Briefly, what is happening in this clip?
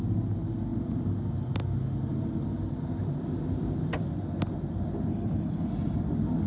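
Engine and road noise of a moving vehicle, heard from inside as it drives: a steady low drone, with a number of sharp knocks and rattles scattered through.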